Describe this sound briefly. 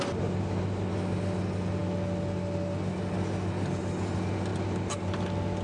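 Car dismantling machine running with a steady engine hum and a wavering hydraulic whine while its claw rips a car's boot lid away. Sharp metal cracks run through it.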